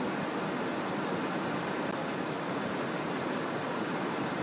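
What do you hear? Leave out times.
Steady, loud cockpit noise of a Cessna Citation Encore on final approach: the rush of air over the airframe together with the hum of its twin turbofan engines, with a faint high whine.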